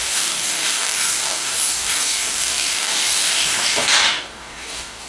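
A steady hiss with a few light clicks, then a brief louder rush about four seconds in, after which the hiss cuts off.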